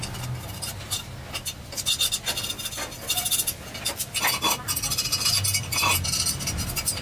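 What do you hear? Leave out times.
A metal scraper scraping blistered, softened paint off a cast-aluminium chainsaw motor housing, with irregular scrapes and small clinks.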